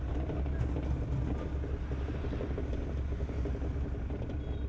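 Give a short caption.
Motor vehicle engine and road noise heard from inside the cab while driving: a steady low rumble.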